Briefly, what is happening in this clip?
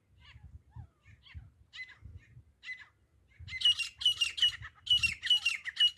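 Grey francolin calling: a run of repeated notes that builds from faint into a loud, rapid string.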